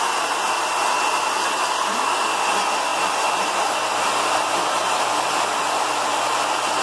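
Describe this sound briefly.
Handheld hair dryer running steadily, a continuous rush of blowing air.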